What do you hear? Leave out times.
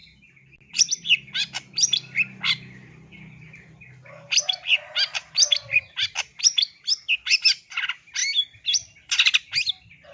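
Long-tailed shrike singing: bursts of rapid, sharp notes broken by short pauses, with a few harsher, scratchy calls in between.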